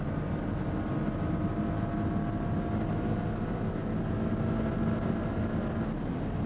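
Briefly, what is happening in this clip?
2018 Porsche Cayenne S's twin-turbo V6, heard from inside the cabin, pulling hard at autobahn speed: the engine note climbs steadily.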